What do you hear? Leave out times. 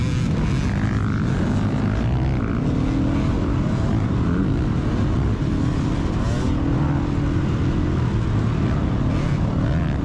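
KTM EXC-F 350's single-cylinder four-stroke engine running hard, its revs rising and falling continually as the enduro bike is ridden over the course.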